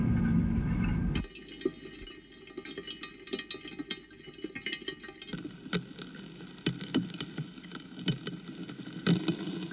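Film soundtrack: a low drone stops about one and a half seconds in, giving way to sparse irregular clicks and crackles over faint, steady high tones. The texture shifts again about five and a half seconds in.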